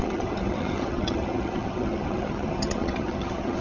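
A handful of light computer-mouse clicks, two close together about three seconds in, over a steady low background hum.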